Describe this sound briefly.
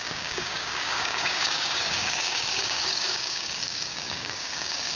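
Masala-coated pomfret fish frying in plenty of oil on a cast-iron tawa over curry leaves, sizzling steadily.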